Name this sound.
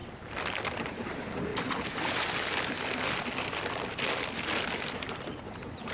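wind and water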